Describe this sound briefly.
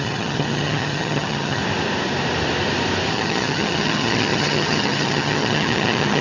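KiHa 183 diesel multiple unit passing close by.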